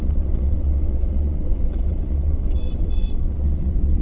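Car running in slow traffic, heard from inside the cabin: a steady low rumble of engine and road noise. Two short faint high-pitched beeps come about three seconds in.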